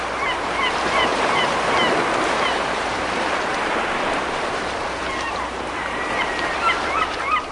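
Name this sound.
seagull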